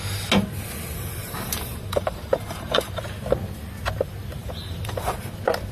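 Small scattered clicks and scrapes of a flat screwdriver working a hose clamp loose, with two sharper knocks, one about half a second in and a louder one near the end.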